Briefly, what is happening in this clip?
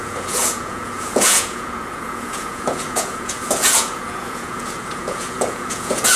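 Shoes stepping and scuffing on a rubber gym mat as feet move through a fighting-stance footwork drill, the lead foot stepping and the other foot dragged after it. About nine short scrapes and taps are spread through, over a steady faint hum.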